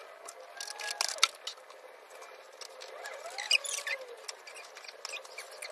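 Pen scratching and tapping on notebook paper, with a short burst of laptop keyboard clicks about three and a half seconds in.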